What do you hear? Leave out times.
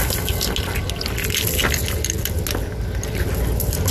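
Wet nylon cast net being pulled and shaken apart by hand, rustling, with the clam and mussel shells caught in its mesh clicking and rattling against each other and the wooden boards.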